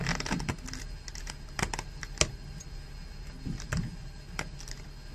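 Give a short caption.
A steel pick scratching and snagging under old welt stitches as the threads are picked and pulled out of a leather shoe, giving irregular small clicks, scratches and tearing sounds.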